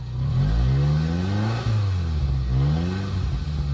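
Maruti 1000's one-litre three-cylinder engine heard at the exhaust tailpipe, revved in repeated throttle blips, its pitch rising and dropping back about four times.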